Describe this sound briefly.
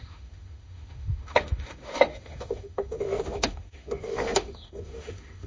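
Irregular metal clicks and clinks as steel flanged head bolts are set by hand into the aluminium cylinder head of a Sea-Doo 951 two-stroke engine during reassembly, with one louder knock late on.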